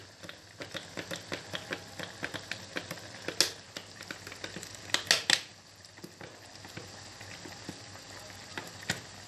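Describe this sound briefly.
Chicken pieces simmering in a kadai of thin white gravy, bubbling with many small quick pops, while green chili sauce is squeezed from a plastic bottle into it.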